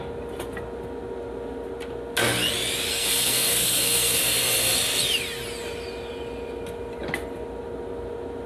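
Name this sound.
miter saw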